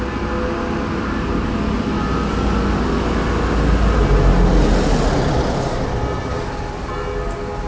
church bells while car door closes, traffic is passing by, a raven flying and chirping in a nearby tree
soundmap nrw: social ambiences/ listen to the people in & outdoor topographic field recordings